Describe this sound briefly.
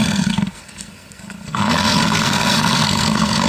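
American bison bull bellowing over and over.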